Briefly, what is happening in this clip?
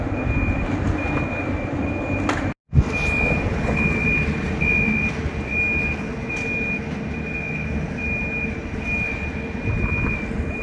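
Motion warning beeper of a mobile boat hoist (travel lift) as it drives along carrying a yacht.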